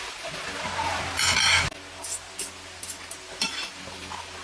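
Forks and spoons clinking and scraping on dinner plates while eating, with a quick run of loud clinks about one and a half seconds in, then scattered lighter taps.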